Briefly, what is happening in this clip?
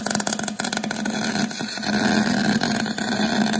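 Wire-feed welder's arc crackling and sizzling as steel pipe is welded to a truck wheel hub.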